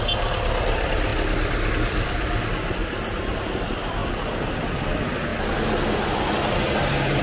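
Diesel tractor engines running as tractors drive past one after another in a procession: a steady low engine rumble.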